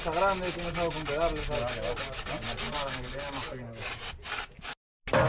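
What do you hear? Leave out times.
Sandpaper rubbed by hand over the face of a cross-drilled cast-iron brake disc in quick back-and-forth strokes, cleaning the disc surface before new pads are fitted.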